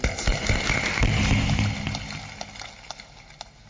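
Hands clapping in applause: loud separate claps close to the microphone over the clapping of a crowd. It peaks in the first second or so and dies away within about three seconds.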